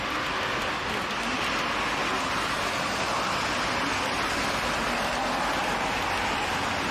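Steady rain falling on wet pavement, an even hiss with no breaks.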